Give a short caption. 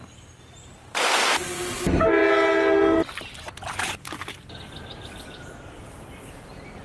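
A string of separate outdoor sounds: light rustling, a short burst of noise.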